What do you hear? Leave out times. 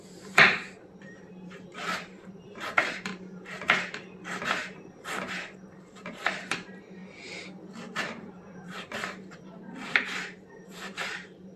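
Kitchen knife dicing tomatoes on a wooden chopping board.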